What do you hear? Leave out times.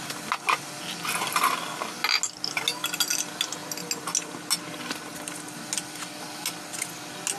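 Kitchen food-prep clatter: a knife, glass meal-prep containers and dishes clicking and clinking on a countertop and cutting board, in scattered irregular bursts over a steady low hum.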